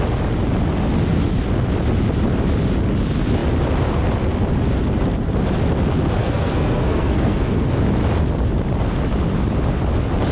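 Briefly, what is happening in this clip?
Steady driving noise of a car on rain-wet city streets: a low road and engine rumble with tyre hiss, even throughout.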